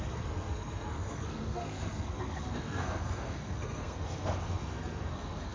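Outdoor urban ambience: a steady low rumble, with faint voices in the background.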